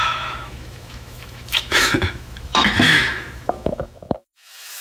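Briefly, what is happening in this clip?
A man's mouth sounds as he drinks juice: swallowing, breathing and a voiced sigh, over a faint low hum.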